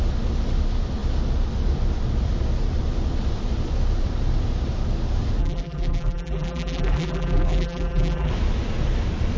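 Steady rain and wind, with a heavy low rumble of wind buffeting the microphone under a softer hiss that grows a little stronger in the second half.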